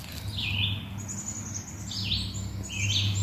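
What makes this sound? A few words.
songbird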